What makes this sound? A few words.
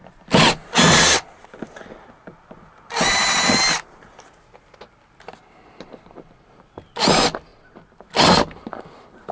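power drill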